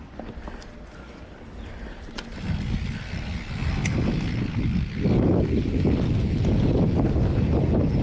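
Wind buffeting the microphone, a fluttering rumble that grows louder about a third of the way in and again past halfway, with a few small clicks and rattles.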